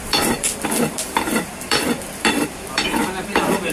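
Hand hammer striking a red-hot iron rod on a small anvil block: a series of sharp metallic blows, about two a second and unevenly spaced, each with a short ring.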